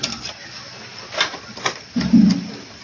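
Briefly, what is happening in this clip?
Scattered light clicks and taps of an opened projector's circuit boards, plastic connectors and sheet-metal chassis being handled.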